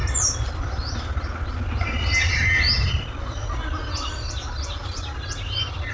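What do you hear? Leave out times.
Small birds chirping on and off, many short trills and repeated high notes, over a steady low background rumble.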